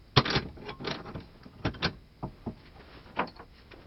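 A few faint, scattered clicks and light metallic knocks as the steel parts of a homemade circular-saw blade-lift mechanism are handled and fitted: the lead screw set in its welded pivot sleeve.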